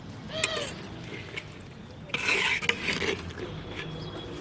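Metal spatula scraping against the inside of a clay handi pot while stirring mutton curry, loudest in a rough scrape about two and a half seconds in.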